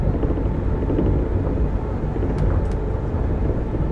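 Automated rubber-tyred metro train running, a steady rumble of tyres and drive, with two faint clicks a little past halfway.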